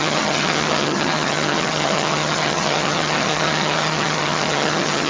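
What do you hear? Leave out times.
Steady machinery noise of a sawmill's board-handling line, with chain and roller conveyors running under a constant low electric-motor hum; no separate impacts or saw cuts stand out.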